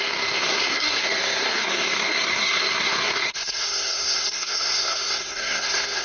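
Corded jigsaw running and sawing through the old wood of a beehive box wall, cutting off the finger-joint teeth at its top. A brief dip nearly three and a half seconds in, after which it runs on at a higher pitch.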